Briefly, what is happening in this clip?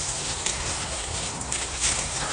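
Pruning secateurs snipping through hellebore leaf stalks, a few sharp clicks, amid rustling as the leaves are handled and pulled away.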